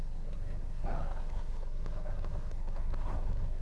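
Steady low rumble of wind on a handheld microphone outdoors, with a few faint clicks and taps of handling.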